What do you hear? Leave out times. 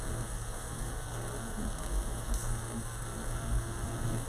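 Steady low hum with a faint hiss: room tone and no speech.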